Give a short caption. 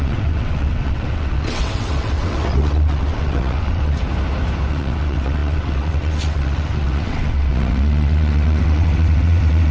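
City bus engine running as the bus drives along, heard from inside the bus.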